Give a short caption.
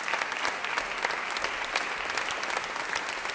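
Concert audience applauding steadily, a dense clapping that neither builds nor fades.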